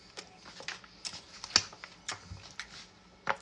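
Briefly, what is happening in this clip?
Irregular clicks and scrapes of a disposable razor being used as a fork, twirling spaghetti and knocking against a foam takeout container.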